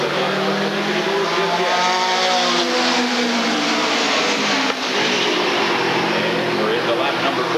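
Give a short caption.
A pack of super stock race cars running at racing speed on a short oval track. The engine note swells and rises in pitch.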